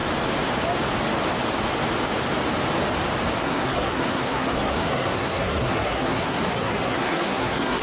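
Steady, even rushing noise of flowing water, with no change in level throughout.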